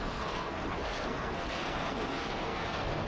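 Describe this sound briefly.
Baltic Sea waves washing onto a sandy beach in a steady rush, with wind buffeting the microphone.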